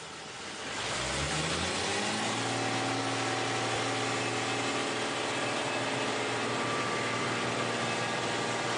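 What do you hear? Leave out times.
Csepel D566 truck's diesel engine revving hard under load in deep mud.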